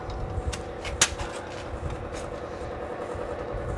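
A steady machine hum with low wind rumble, topped by small ticks and one sharp metallic click about a second in as the tyre valve-stem tool and pressure gauge are handled.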